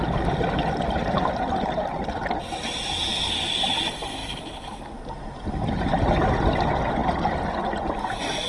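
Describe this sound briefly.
Scuba diver breathing through a regulator.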